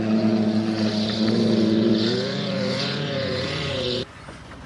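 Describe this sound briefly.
Off-road 4x4 engine held at high revs, its wheels spinning in deep mud during a tow recovery.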